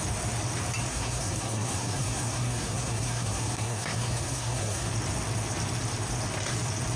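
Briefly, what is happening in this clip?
Filet mignon frying in foaming butter in a stainless frying pan.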